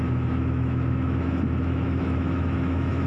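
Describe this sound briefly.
Car engine running steadily with tyre and road noise while driving, heard from inside the car: a constant hum whose pitch shifts only slightly.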